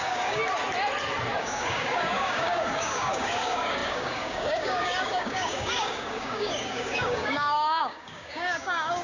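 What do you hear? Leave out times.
A basketball bouncing on a hardwood gym floor during play, under constant voices and shouts from players and spectators that echo in the gym.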